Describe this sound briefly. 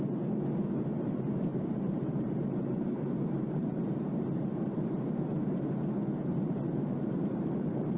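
Steady cabin drone of an Airbus A330-200 airliner in cruise, engine and airflow noise heard from inside the cabin at a window seat.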